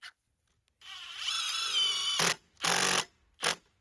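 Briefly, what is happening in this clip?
Cordless drill with its bit in a wooden block, running in several short spurts.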